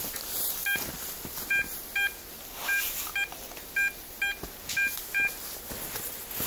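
XP Deus metal detector sounding a string of about nine short, high beeps, roughly two a second: its audio response to a buried metal target under the coil. A rustle follows near the end.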